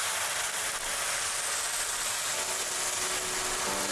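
Ground ajwain and cumin paste sizzling in hot mustard oil in a kadhai, a steady frying hiss, stirred with a metal slotted spoon. A faint low hum comes in near the end.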